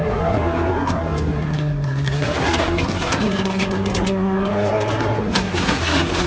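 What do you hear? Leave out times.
Rally car engine heard from inside the cabin at full pace, its pitch climbing and dropping back again and again through gear changes, with gravel clattering against the underside of the car.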